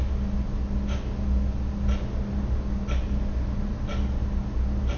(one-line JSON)
{"title": "Bielawska, Dzierżoniów, Polen - Hotel foyer", "date": "2018-10-21 10:55:00", "description": "Hotel Delta in, Dzierżoniów, former Reichenbach, waiting...\n(Sony PCM D50)", "latitude": "50.73", "longitude": "16.66", "altitude": "281", "timezone": "GMT+1"}